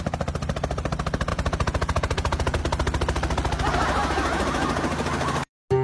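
A fast, even rattle of about ten strokes a second over a steady low hum. It cuts off suddenly near the end.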